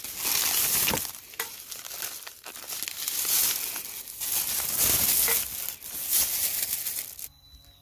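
Crinkling and rustling handling noise with scattered sharp clicks, stopping abruptly near the end.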